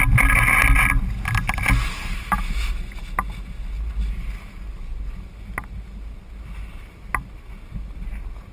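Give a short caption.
Skis sliding and scraping over packed snow, with wind rumbling on the microphone.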